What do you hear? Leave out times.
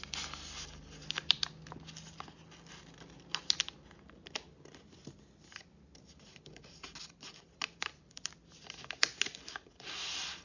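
Origami paper being folded and creased by hand: crisp rustles, crinkles and sharp snaps as folds are pressed.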